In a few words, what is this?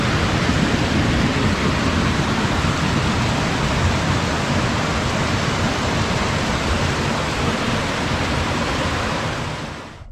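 waterfall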